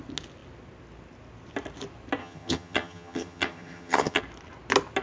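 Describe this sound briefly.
Soft white slime with foam beads being poked and squeezed by fingers: irregular sharp clicks and pops, some louder than others.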